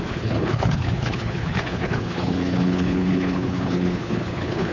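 4x4 kei mini truck driving steadily through snow on the road, its small engine running under load with a steady hum, over rumbling road and tyre noise.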